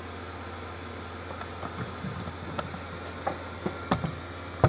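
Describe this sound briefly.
Gemmy airblown inflatable snowman's built-in blower fan running with a steady whirr and low hum, keeping the figure inflated.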